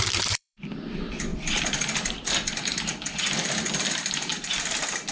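Plastic wrap crinkling as a bicycle pedal is unwrapped, cut off suddenly. Then faint rapid mechanical clicking and handling noise as the pedal is fitted to the crank arm.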